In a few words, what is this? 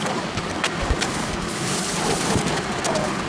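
kitchen noise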